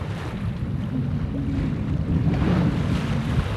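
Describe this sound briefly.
Wind buffeting the microphone over the rush and splash of sea water along a sailing yacht's hull as she sails under way through choppy waves.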